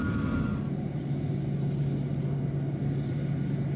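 Jet airliner engine noise: a steady roar with a high whine that fades out in the first second, then a steady low drone.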